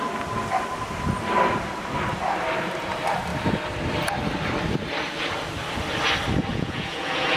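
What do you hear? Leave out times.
Outdoor rumble of wind on the microphone over a faint, steady distant engine drone that sags slightly in pitch.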